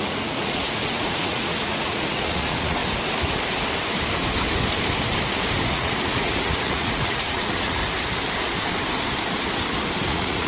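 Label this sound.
creek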